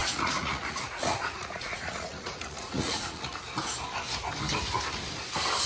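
Stud dog panting in short, irregular breaths, aroused during semen collection.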